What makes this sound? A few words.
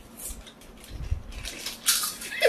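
chip packet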